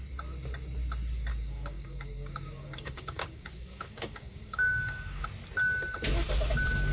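A car's dashboard ticking steadily, about three clicks a second, then a warning chime beeping over and over, and near the end the Hyundai HB20's engine starting with a low rumble as the key is turned with the clutch pressed down.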